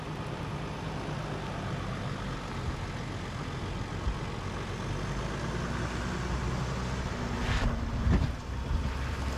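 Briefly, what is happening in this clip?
Mercedes-Benz Sprinter 4x4 van driving slowly over a dirt trail toward the listener, its engine and tyres growing gradually louder as it nears.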